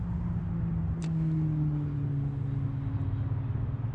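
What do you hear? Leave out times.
A motor vehicle's engine drone from a passing vehicle, its pitch sinking slowly and steadily throughout, over outdoor background noise.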